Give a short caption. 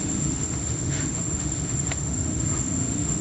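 Outdoor background.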